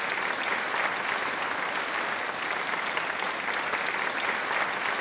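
A crowd applauding: dense, steady clapping with no voice over it.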